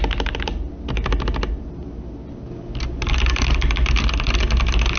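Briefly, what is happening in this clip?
Typing on a Leaven K550 87-key budget mechanical keyboard.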